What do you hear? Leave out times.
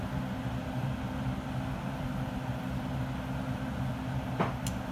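A steady mechanical hum with a few sharp clicks over it.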